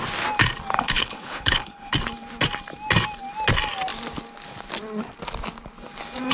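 A Minelab GPX 6000 gold detector's steady threshold tone, wavering briefly about three seconds in, over a run of sharp crunching hits about twice a second that stop about four seconds in.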